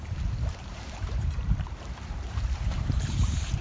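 Wind buffeting the microphone in a steady low rumble over choppy water lapping against a concrete seawall, with a brief hiss about three seconds in.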